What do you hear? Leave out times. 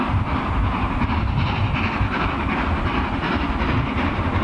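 SDJR 7F 2-8-0 steam locomotive No. 53808 working a train, its exhaust beats running on steadily and loudly, mixed with the rumble and clatter of the train on the rails.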